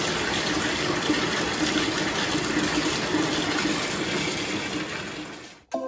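Bathtub faucet running, water pouring steadily into the filling tub for a bath; it fades out near the end.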